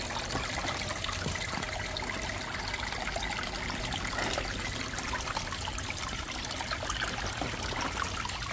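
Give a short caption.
Shallow creek water trickling steadily over rocks, with a few sharp clicks scattered through it.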